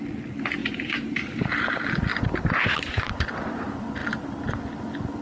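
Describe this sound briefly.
A small die-cast Matchbox toy car being handled and rolled along a wooden board.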